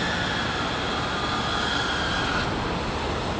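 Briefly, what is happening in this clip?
Steady low drone of a docked Ro-Ro passenger ferry's engines and machinery running, with a faint low hum.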